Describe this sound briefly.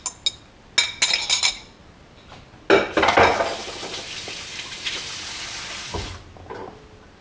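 A fork clinking and scraping against a ceramic bowl as beaten eggs are stirred and scraped into a frying pan, in quick clusters of light clinks.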